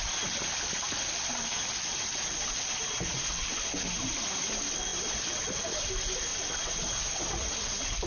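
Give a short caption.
Night insects chirring in several steady high-pitched tones over a hiss, with scattered low thumps.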